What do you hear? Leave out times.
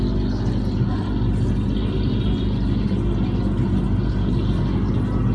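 Aquarium filter running: a steady trickle of moving water over a low, even hum.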